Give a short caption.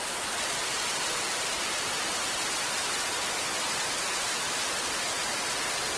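Steady loud rushing of air over an onboard camera on a 100cc laydown racing kart at speed, with a faint steady engine whine buried beneath it.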